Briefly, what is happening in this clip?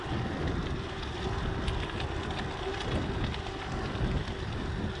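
Wind rushing over a GoPro action camera's microphone on a moving mountain bike, a steady low rumble with rolling road noise underneath and scattered small clicks and rattles.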